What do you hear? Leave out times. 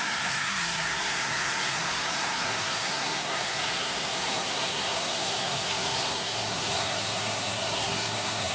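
2006 Ford F-150's 5.4-litre V8 with a Roush (Eaton M112) supercharger at 11 psi, making a full-throttle pull on a chassis dyno: the engine and supercharger whine rise steadily with revs.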